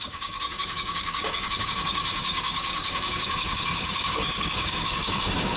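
A fast, even rasping pulse that fades in from near silence and grows steadily louder, with a faint steady high tone underneath: the opening sound of a film trailer.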